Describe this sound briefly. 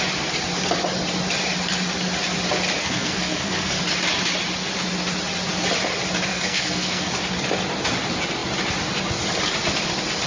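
Automatic filling and capping machine running: a steady machine hum under constant clatter, with irregular sharp metallic clicks and knocks from its mechanism and the containers moving through it.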